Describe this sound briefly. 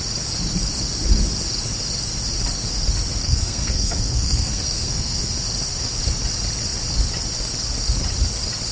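Night insects, crickets or the like, chirring in a steady high drone.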